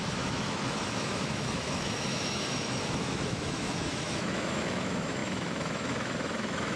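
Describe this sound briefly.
CH-53E Super Stallion helicopters running on the ground, their three turboshaft engines and rotors making a steady loud noise with a high turbine whine. The tone shifts abruptly several times.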